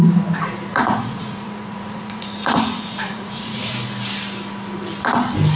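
Three sharp computer mouse clicks, spaced about one and a half to two and a half seconds apart, with a brief low sound near the start. A faint steady electrical hum runs underneath.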